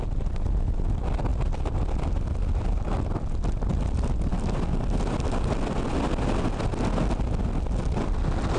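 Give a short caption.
Hurricane wind blowing hard across the microphone, a loud, unbroken rumbling noise, with heavy surf breaking beneath it.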